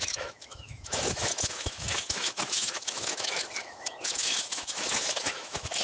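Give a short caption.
Footsteps through woodland undergrowth.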